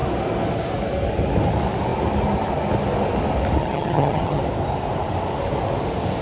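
Electric go-kart driven at speed, heard from the driver's seat: a steady, dense rumble of tyres, chassis and rushing air.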